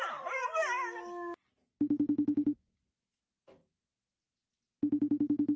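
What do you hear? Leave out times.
White bulldog-type dog howling in wavering, rising-and-falling notes.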